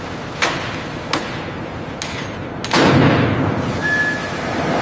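Workshop tool and machinery sounds over a steady hum: three sharp clicks, then a heavy thud about three seconds in that dies away over about a second, and a brief high tone just after.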